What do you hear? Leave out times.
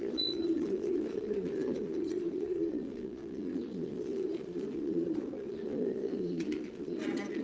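Buchon gaditano pouter pigeons cooing, many coos overlapping without a break, with a few light sharp clicks here and there.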